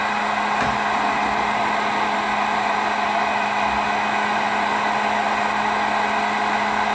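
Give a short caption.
Electric heat gun running steadily, a constant rush of hot air over a low motor hum, used to shrink heat-shrink tubing onto wire splices.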